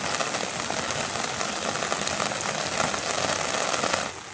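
Heavy rain falling, a dense steady hiss of drops that turns suddenly quieter about four seconds in.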